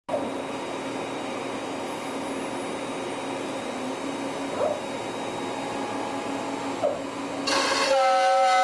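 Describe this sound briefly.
Carbide 3D spindle on a Shapeoko 5 Pro CNC router running with a steady hum.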